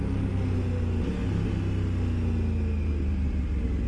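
Motorcycle engine running steadily while riding, its note easing slightly lower for a moment in the middle, under a steady rush of wind noise.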